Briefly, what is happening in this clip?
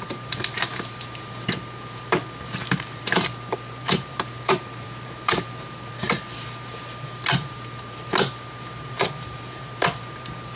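Pink slime.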